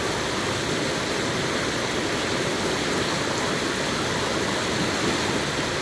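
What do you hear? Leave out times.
Fast-flowing stream water rushing in a steady, noisy wash.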